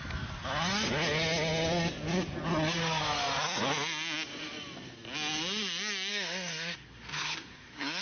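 Racing ATV (quad) engines revving hard, the pitch climbing and dropping again and again with the throttle as they jump and race the dirt track.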